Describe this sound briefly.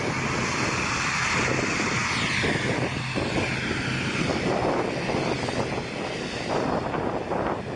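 Twin turboprop engines of an ATR airliner running at high power.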